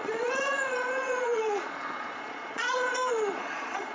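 A baby's drawn-out vocal calls: one long, gently wavering call of about a second and a half, then a shorter one near the three-second mark.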